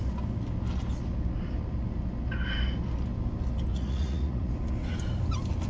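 Steady low hum of a pickup truck idling, heard from inside the cab, with a brief faint higher-pitched sound about halfway through.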